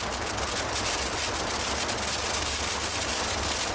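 Japanese senko hanabi sparkler burning, its glowing bead throwing branching sparks with a fast, fine crackle over a steady hiss.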